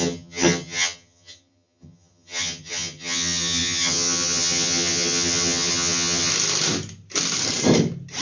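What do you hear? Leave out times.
Catpower 4226 cordless impact wrench driving a long Bulldex lag screw into a dry pine stump.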